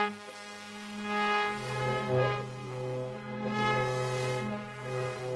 Passage Pierre-Adrien Paris, Besançon, France - DAB
micro Elektrosluch 3+
Festival Bien urbain
Jérome Fino & Somaticae